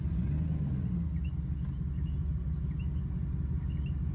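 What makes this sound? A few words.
vehicle engine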